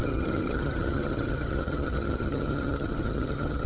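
Pegasus Quik flexwing microlight's Rotax 912 engine and propeller running steadily in flight, heard from the open cockpit with heavy wind rumble on the microphone.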